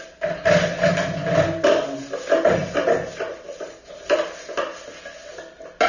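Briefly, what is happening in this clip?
Kitchen dishes being handled.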